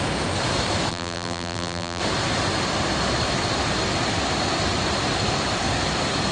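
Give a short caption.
Waterfall at Kuang Si Falls: water rushing and splashing steadily.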